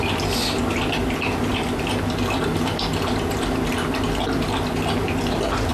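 French bulldog eating wet homemade food from a bowl: irregular wet smacking, licking and chewing clicks.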